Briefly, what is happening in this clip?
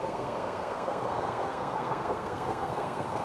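An older Merseyrail electric train passing on the line.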